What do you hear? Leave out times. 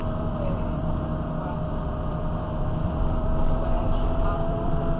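Heuliez GX 127 city bus's diesel engine idling at a stop.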